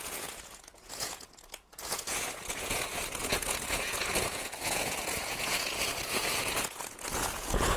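A thin clear plastic produce bag crinkling as it is handled, in a short burst near the start and then steadily for several seconds. Near the end, a louder rustle of a brown paper bag being rummaged in.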